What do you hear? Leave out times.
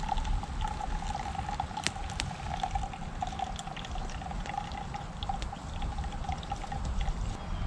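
Just-boiled water poured from a stainless pot through a pour-through coffee dripper into a cup.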